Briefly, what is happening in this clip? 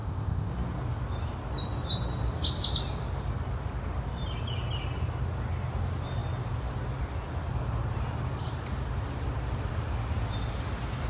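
Wild birds singing.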